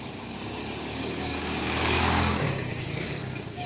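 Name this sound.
motorcycle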